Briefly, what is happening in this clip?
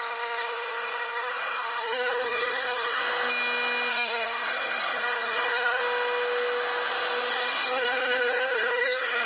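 Makita 18V cordless router running at full speed and cutting a groove in a wood board, a steady high whine over the rasp of the bit in the wood.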